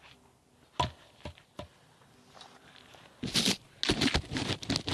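Wooden logs knocking as they are set down: one sharp knock about a second in and two lighter ones after it, then a couple of seconds of loud scraping and crackling of bark as a log is shifted into place on top of another log by gloved hands.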